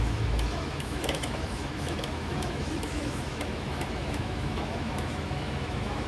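Light, irregular clicking from the timer dial of a Breville countertop convection oven being turned, setting about 15 more minutes, over the oven's steady low hum. There is a soft low bump right at the start.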